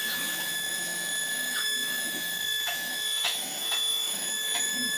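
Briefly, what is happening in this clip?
Three-spindle CNC wood lathe cutting three rotating wooden pool-cue blanks at once: the air-cooled cutting spindles give a steady high whine over the rasp of the knives in the wood, with scattered small ticks.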